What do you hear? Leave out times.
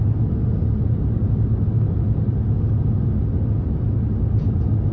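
Steady low cabin rumble inside an Airbus A350-900 in flight on approach, the airflow and engine noise heard at a window seat.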